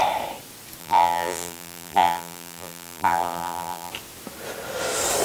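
A woman whispering and making breathy mouth sounds close to the microphone: four short breathy bursts about a second apart, then a longer breath that swells and cuts off near the end.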